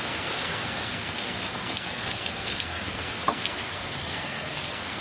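Steady rain falling on a driveway, parked cars and a lawn.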